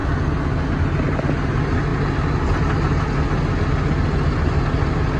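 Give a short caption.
Fendt 936 Vario tractor's six-cylinder diesel engine idling steadily.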